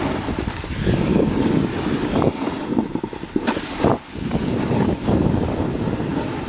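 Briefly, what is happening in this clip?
Wind buffeting the microphone, rising and falling in gusts.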